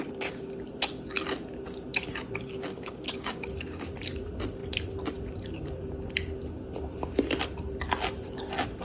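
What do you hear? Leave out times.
Close-miked crunching and chewing of a whole baby dill pickle: irregular sharp crunches as it is bitten and chewed, over a steady faint hum.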